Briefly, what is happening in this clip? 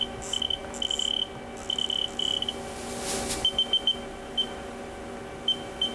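Haas CNC control keypad beeping with each keypress, irregular clusters of short high beeps, as the lathe is keyed for a gear change into the high range. Underneath is the steady hum of the idle machine.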